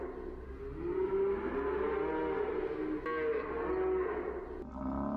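Cattle mooing, several calls one after another. About four and a half seconds in, a different, steadier call cuts in.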